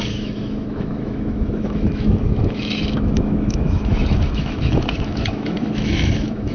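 Wind buffeting the microphone over a steady low motor hum from the boat, with three short hissing bursts spread through; the hum stops near the end.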